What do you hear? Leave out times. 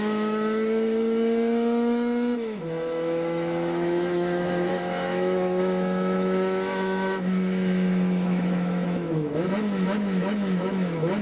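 Race car engine heard from inside the cockpit under hard acceleration.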